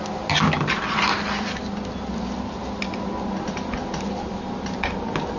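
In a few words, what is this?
hand tools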